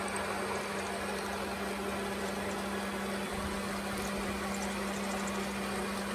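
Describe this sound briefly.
Metal lathe running steadily, its gears and drive giving a mechanical rattle, while a long gun drill bores into a spinning UHMW plastic bar and throws off stringy chips.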